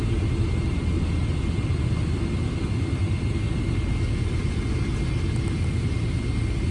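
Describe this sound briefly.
Steady low rumble inside the cabin of a Boeing 777-300ER from its engines and airframe, with a faint thin whine above it.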